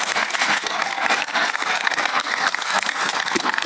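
Crowd applauding, dense and steady clapping with a voice or two calling out.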